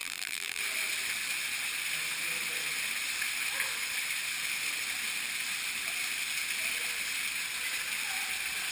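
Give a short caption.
Cave streamway water rushing and splashing in a steady, unbroken hiss.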